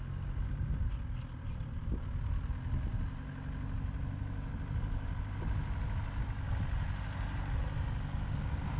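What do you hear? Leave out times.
Off-road 4x4 vehicle engine running steadily over a deep low rumble.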